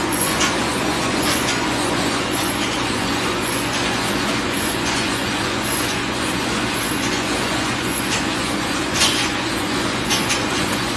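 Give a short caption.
Chicken cage wire mesh welding machine running.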